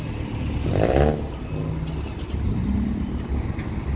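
Several car engines idling and running in a parking lot, a steady low rumble, with a brief louder rising burst about a second in.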